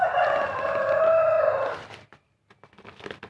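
A rooster crowing once, one long call of about two seconds, followed by soft rustling and clicks of hands working soil in plastic polybags.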